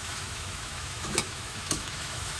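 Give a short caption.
Garlic chives, onion and carrot sizzling as they are stir-fried in a frying pan, being cooked down until the chives wilt. The turning utensil clicks and knocks against the pan at irregular moments over a steady sizzle.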